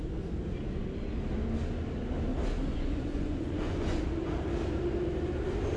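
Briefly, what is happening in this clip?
Metro train heard from inside the car as it pulls away from a station and accelerates into the tunnel.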